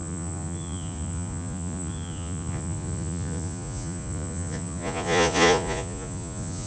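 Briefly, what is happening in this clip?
Steady, high-pitched drone of insects in the summer grass.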